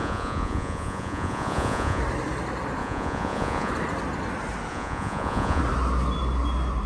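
Road traffic passing close by: cars driving past, their engine and tyre noise swelling and fading. A deep engine rumble builds near the end.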